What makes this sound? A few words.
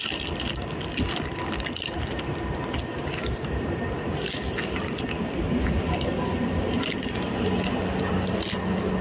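plastic bag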